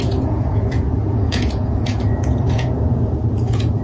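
Scattered clicks, taps and brief rustles of small objects being handled on a tabletop, the sharpest one just after the start, over a steady low hum.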